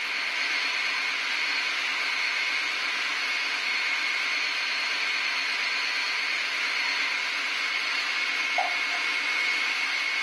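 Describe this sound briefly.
Food processor motor running steadily with a high whine, pureeing salmon, egg whites and heavy cream into a raw salmon mousse as the cream is added slowly.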